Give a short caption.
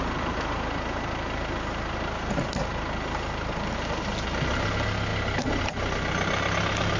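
Steady street-traffic noise with a low motor-vehicle rumble, heard from a bicycle riding alongside the road, with a few short clicks and knocks.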